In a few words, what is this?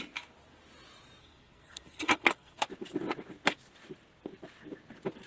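RC car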